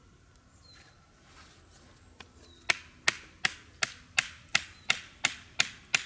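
A knife blade is driven down into the top of a freshly cut, still-green wooden stick by about fourteen sharp strikes, about three a second, starting about three seconds in: the stick's end is being split for a torch.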